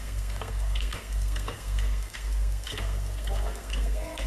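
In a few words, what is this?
computer keyboard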